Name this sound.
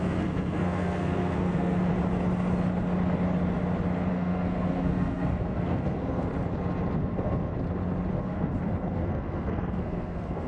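machine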